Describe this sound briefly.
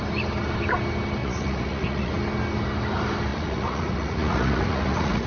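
Lesser whistling ducks giving brief, high, whistled calls, a few times and well spaced, over a steady low hum.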